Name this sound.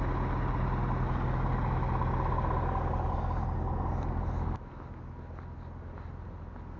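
truck engine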